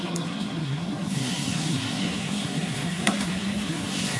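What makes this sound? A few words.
frying egg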